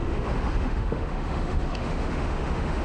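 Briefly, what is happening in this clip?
Steady low rumble of wind buffeting the microphone, over faint city street noise.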